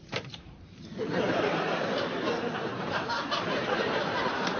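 Studio audience laughing, starting about a second in and carrying on steadily.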